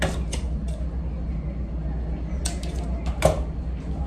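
A few short, sharp clicks and snaps from hands pulling a knot tight in nylon fishing line around a strip of gauze bandage, a few early on and a cluster about three seconds in, over a steady low hum.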